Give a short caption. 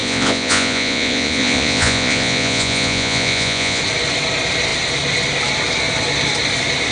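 Steady hum and hiss of a busy restaurant kitchen's fans and gas burners.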